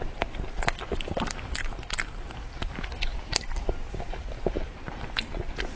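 Close-miked mouth sounds of noodles being slurped and chewed, a run of irregular short, sharp smacks and clicks.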